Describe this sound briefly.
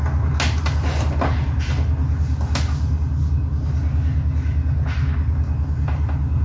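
Steady low hum throughout, with small clicks from handling wires.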